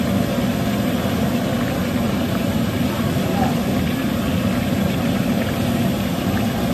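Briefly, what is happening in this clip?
Steady roar of an LPG burner firing under a large iron kadai of oil while kachoris fry in it.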